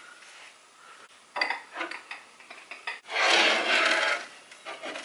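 Potted plants being lifted off and set down on a shelf: a few short clinks and scrapes of pots, with one longer scraping, rustling noise about the middle that is the loudest.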